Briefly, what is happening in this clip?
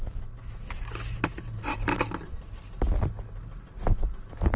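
Handling noises from a washing machine motor's plastic stator and a superglue tube.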